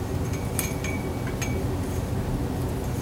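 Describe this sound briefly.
Light metallic clinks and taps on a metal antenna mast pole as a coax feed line is handled and taped to it, about half a dozen, several with a short ring. A steady low hum runs underneath.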